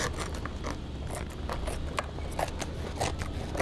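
Hand scissors snipping the soft lining sheet around a carbon fiber skate shell: a quick, irregular run of short, sharp snips, several a second.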